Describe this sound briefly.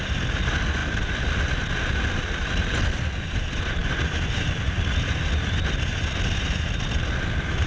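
Cruiser motorcycle riding at a steady cruising speed, its engine running without a break under heavy wind rush on the microphone.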